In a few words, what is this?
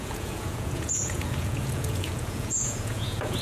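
bird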